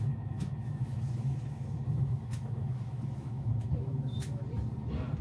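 Matterhorn Gotthard Bahn train running, heard from inside the carriage: a steady low rumble with occasional sharp clicks.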